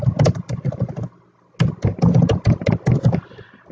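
Computer keyboard typing: a quick run of key clicks, a brief silence about a second in, then a second run of clicks that thins out near the end.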